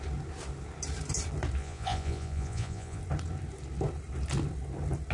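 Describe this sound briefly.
A wooden spatula stirring moringa leaves into a pot of hot broth, with faint irregular taps and clicks against the pot over a low steady hum.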